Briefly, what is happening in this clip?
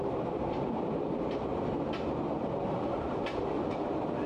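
Izuhakone Railway 1300 series electric train heard from inside the car while running: a steady running noise with strong air-conditioning, and a whine that rises slowly in pitch as the train gathers speed.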